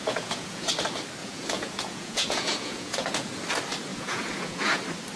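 Irregular light clicks and taps, a dozen or so, scattered over a faint hiss.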